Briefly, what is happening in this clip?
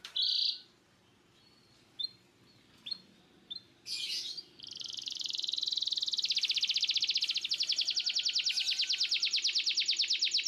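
Domestic canary singing.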